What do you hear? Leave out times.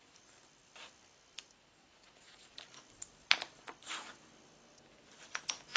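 Hands handling small wooden blocks and masking tape on a workbench: a scatter of short scrapes, taps and tearing sounds.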